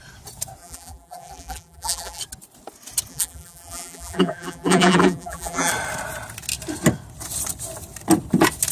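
Scattered metallic clinks and knocks of engine parts and bolts being handled as a new water pump is set in place on a V6 engine block, with louder knocks about halfway through, a short scrape, and more clinks near the end.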